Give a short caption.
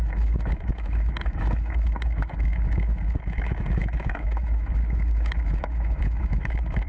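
Mountain bike ridden along a wet, grassy trail: a constant heavy rumble of wind buffeting the moving camera's microphone, with scattered knocks and rattles from the bike jolting over bumps.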